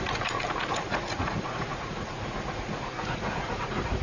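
A dog panting faintly, with a few light taps near the start.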